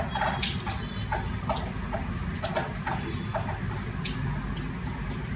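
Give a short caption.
Crochet hook working yarn in single crochet stitches: soft, irregular small clicks and ticks, over a low steady hum.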